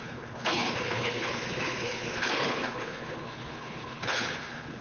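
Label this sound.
rebar bender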